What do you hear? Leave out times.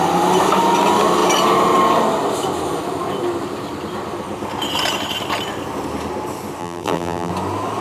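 Diesel engine of a logging cable yarder working under load, its revs rising and falling several times, with a few sharp knocks.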